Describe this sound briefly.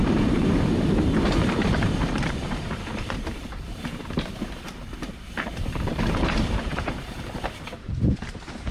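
Mountain bike riding a rough dirt and rock trail: wind rushing over the microphone with tyres rolling and the bike rattling and clattering over bumps.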